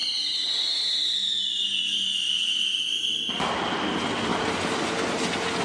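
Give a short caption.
Fireworks: dense crackling.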